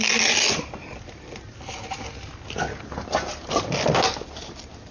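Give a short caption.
Hook-and-loop (Velcro) straps of a boat seat bag being ripped apart and pressed together around an aluminium bench seat.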